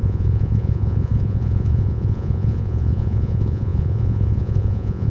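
Steady low drone of a car heard from inside the cabin, holding an even level with no change in pitch.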